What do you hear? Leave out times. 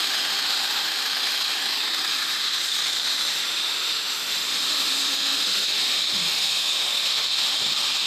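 A small motor running steadily with an even hiss, with a few low thumps along the way.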